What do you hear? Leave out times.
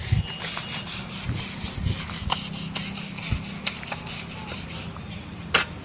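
Mason's trowel scraping and tapping on wet cement mortar as it is scooped from a pan and spread onto a form: a run of small scrapes and clicks.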